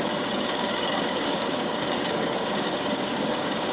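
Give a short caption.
Steady scraping of 120-grit wet-or-dry sandpaper worked by hand along the steel bevel of a drawknife: the coarse paper cutting the steel to grind a chip out of the edge.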